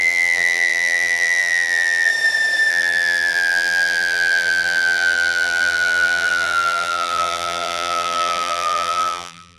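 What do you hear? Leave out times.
Whistling firework burning on the ground.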